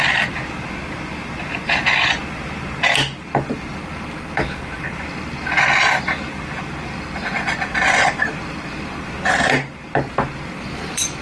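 Scissors cutting through fabric in a few short snips spaced a couple of seconds apart, with sharp clicks in between.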